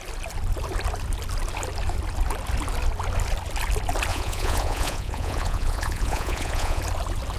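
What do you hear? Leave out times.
Wind rumbling on the microphone over choppy water lapping and splashing, with many small irregular splashes.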